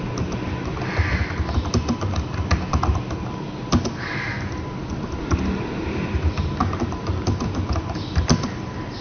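Keys being typed on a computer keyboard, an irregular run of clicks as an address is entered.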